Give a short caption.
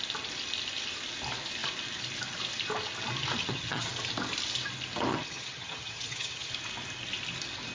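Kitchen tap running steadily into the sink while plastic grow-kit channels are scrubbed with a sponge and rinsed under the stream.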